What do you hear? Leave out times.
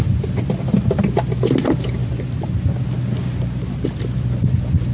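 Steady low hum of a boat engine running.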